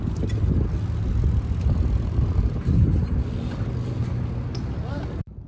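BMX tyres rolling over brick pavers: a steady low rumble with scattered small clicks and rattles from the bike. It drops abruptly to a quieter background near the end.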